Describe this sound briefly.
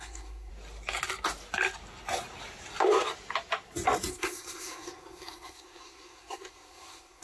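Hands handling a kraft cardboard box and its wood-wool packing shred: irregular rustling, crinkling and scraping of card and dry shred.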